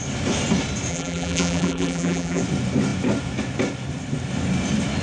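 Passenger train running along the rails, with a steady low rumble and the wheels clacking over rail joints several times through the middle.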